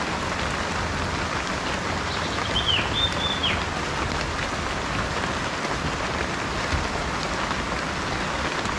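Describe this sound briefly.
Steady tropical rain falling on dense forest foliage, an even hiss of countless drops.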